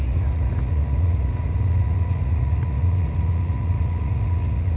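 Motorboat engine running steadily at speed, with a low rumble and the rush of the wake behind the boat.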